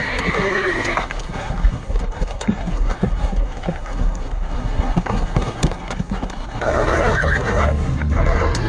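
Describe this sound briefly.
Horses' hooves clopping on dry ground at a walk.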